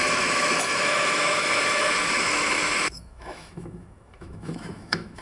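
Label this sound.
electric drill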